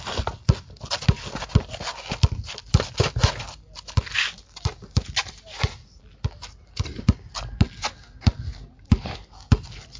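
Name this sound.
basketball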